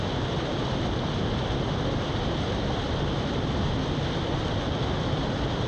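Mountain stream rushing over rocks close by: a steady, even sound of water.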